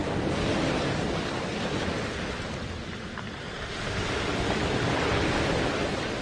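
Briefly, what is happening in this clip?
Ocean surf: waves washing in and drawing back.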